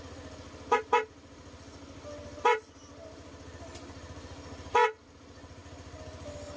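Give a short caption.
Short beeps of the Suzuki Burgman Street 125 scooter's horn, tested from the handlebar switch.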